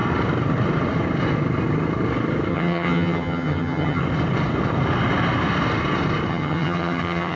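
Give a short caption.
Many quad-bike and dirt-bike engines running together as the bikes move off in a line, with single machines revving as they pass.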